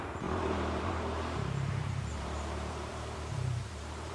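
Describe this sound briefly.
Motorcycle engine running close by, its pitch stepping up and down several times as it revs.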